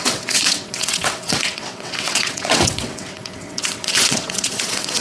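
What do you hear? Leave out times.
Brown paper wrapping crinkling and tearing as it is pulled off a cardboard box: an irregular run of crackling rustles with sharper rips.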